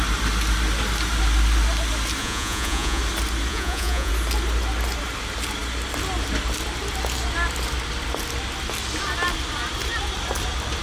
small diesel train arriving at the platform in Skoki
Gmina Skoki, Poland, 29 March